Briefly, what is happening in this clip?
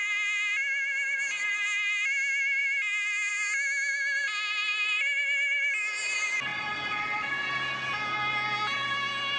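German police two-tone siren (Martinshorn) sounding its alternating high-low tones.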